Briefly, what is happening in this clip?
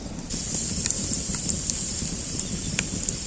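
Wood fire crackling under clay cooking pots.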